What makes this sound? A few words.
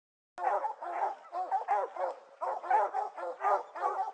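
dog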